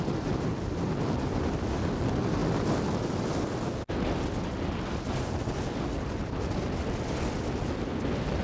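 Steady rush of wind on the microphone, with road noise, from filming out of a moving car. The sound cuts out for an instant about halfway through.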